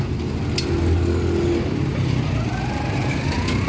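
Street traffic: a motor vehicle engine running close by, its pitch rising in the second half as it speeds up, with a few sharp clicks over the steady background.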